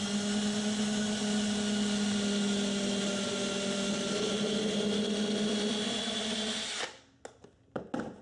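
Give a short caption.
Cordless DeWalt 20V drill with a 5/64-inch bit boring a pilot hole for a finish nail through wooden stair nosing.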